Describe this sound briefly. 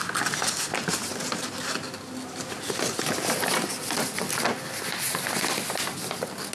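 A sheet of paper rustling and crinkling in the hands as it is folded into a paper plane, with irregular sharp crackles as the folds are made and pressed.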